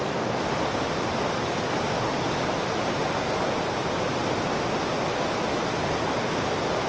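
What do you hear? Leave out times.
Forest stream rushing over rocks in a small rapid, a steady, even rush of water.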